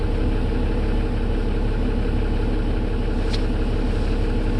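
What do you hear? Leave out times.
Steady low hum of a car idling, heard from inside the cabin, with a few faint clicks.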